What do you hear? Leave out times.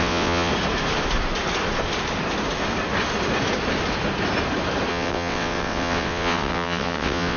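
Covered hopper cars of a long freight train rolling slowly past, the wheels clicking irregularly over the rail joints. Wind buffets the microphone in gusts throughout.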